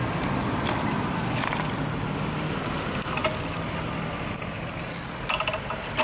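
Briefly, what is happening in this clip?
Steady rushing noise of a bicycle ride, from wind and tyres.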